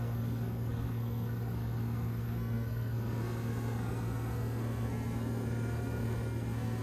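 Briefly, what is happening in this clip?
Small propeller plane in flight, its engine and propeller running steadily and heard from inside the cabin as a loud, even drone with a low hum.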